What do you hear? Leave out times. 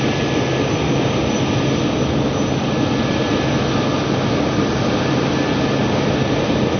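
C-17 Globemaster III's four turbofan engines: a loud, steady roar as it lands and rolls out on a dirt strip.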